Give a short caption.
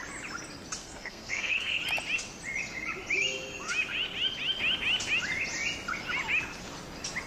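Birds singing.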